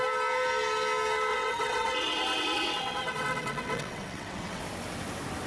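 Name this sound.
car horn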